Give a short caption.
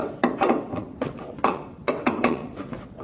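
Ratchet wrench clicking in repeated short runs as it cranks a screw-driven push tool braced against the wing spar, forcing a bird-strike dent out of the aluminium leading-edge skin.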